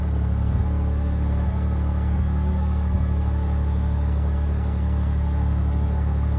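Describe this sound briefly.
Six-cylinder car engine idling steadily, running after being brought back to life.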